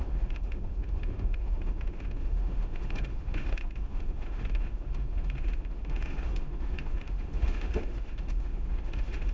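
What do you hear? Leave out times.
Land Rover Discovery engine working up a rocky climb.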